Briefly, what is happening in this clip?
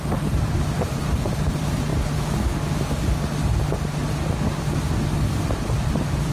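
Motorboat engine running steadily at towing speed, a constant low drone, with wind buffeting the microphone and the wake churning behind the stern.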